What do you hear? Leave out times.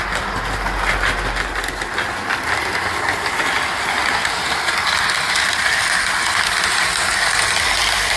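HO-gauge model train, the Tenshodo KuMoRu 145 and KuRu 144 pair driven by a Power Truck motor bogie, running over the layout's track with a steady rushing of wheels and motor that swells and fades.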